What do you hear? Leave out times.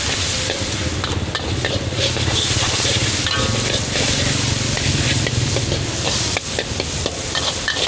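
Char kway teow noodles and duck egg sizzling in a charcoal-fired wok, with a long metal spatula scraping and clanking against the wok in quick runs of strikes.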